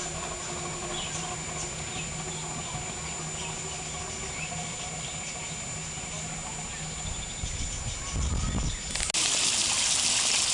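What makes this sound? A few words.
steam train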